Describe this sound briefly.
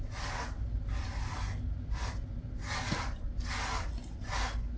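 A grooming brush stroking through a dog's tail fur.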